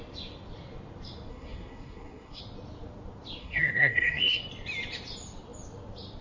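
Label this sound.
bird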